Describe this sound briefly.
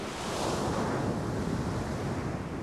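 Ocean surf washing up over a flat sandy beach.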